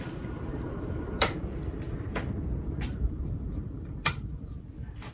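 1986 Homestead WIND ceiling fan running: a steady low rumble from the motor and spinning blades, with a handful of sharp clicks scattered through it, the loudest about four seconds in.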